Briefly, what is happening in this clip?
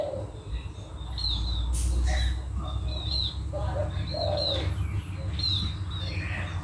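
Birds calling: many short, high, falling chirps repeated throughout.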